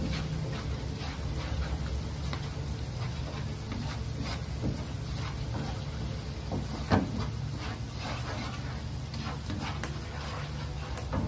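Sliced green beans stir-frying in oil in a nonstick pan: steady sizzling, with a wooden spatula scraping and tapping against the pan at irregular strokes, one louder knock about six and a half seconds in.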